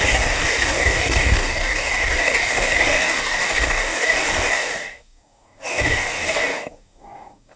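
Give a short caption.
Sound-designed Tyrannosaurus rex breathing.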